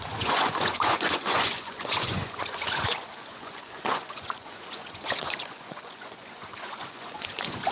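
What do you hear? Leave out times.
Footsteps crunching through dry leaf litter and twigs, in irregular clusters of crackles.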